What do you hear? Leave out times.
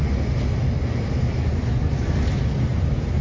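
Volvo B7TL double-decker bus cruising on a dual carriageway, heard from inside on the upper deck: a steady low rumble of its six-cylinder diesel engine and road noise.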